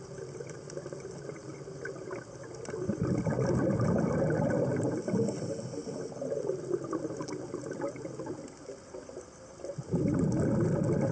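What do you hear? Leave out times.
Scuba diver's exhaled breath bubbling out of the regulator, heard underwater.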